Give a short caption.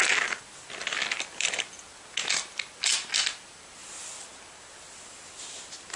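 Clicks, clacks and short scrapes of a plastic Take N Play Sodor Steamworks Repair Shed toy playset being worked by hand.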